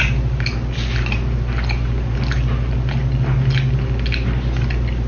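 A person chewing food, with short wet mouth clicks about twice a second and a sharper click just after the start, over a steady low hum.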